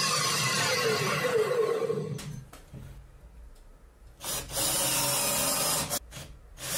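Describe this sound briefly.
Circular saw under a homemade table-saw top spinning down.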